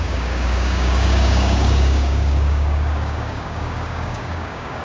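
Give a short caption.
Street traffic noise with a large truck and trailer passing close by.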